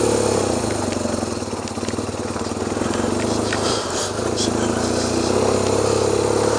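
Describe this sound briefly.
Dual-sport motorcycle engine running as it is ridden up a gravel track, heard from on the bike, its note shifting a few times as it changes speed, with rough road and wind noise underneath.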